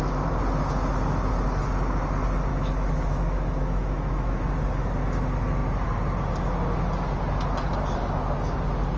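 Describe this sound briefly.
Heavy truck diesel engine idling steadily, a constant low rumble.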